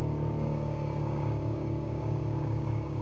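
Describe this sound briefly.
Outboard motor running steadily at planing speed on a small aluminum fishing boat, with water rushing along the hull.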